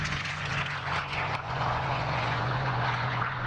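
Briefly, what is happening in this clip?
CAC CA-18 Mustang's Packard Merlin V-12 engine at takeoff power as the fighter lifts off and climbs away.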